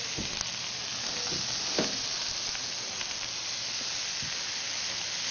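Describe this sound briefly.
Sausage frying.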